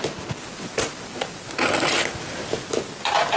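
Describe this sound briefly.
Cardboard shipping box being opened: packing tape being slit and the cardboard flaps scraped and rustled in irregular bursts.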